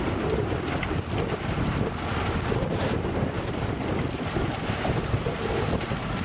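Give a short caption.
Mobile sand washing and screening plant running: a steady, dense rushing noise from the machinery and from water pouring out of its discharge pipes.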